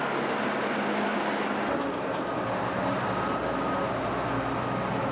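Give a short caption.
A motor grader's diesel engine running steadily as the machine moves past close by over fresh asphalt.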